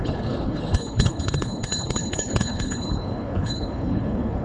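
Bicycle bell rung rapidly in a run of quick rings for about two seconds, then struck singly twice more near the end, over steady road noise.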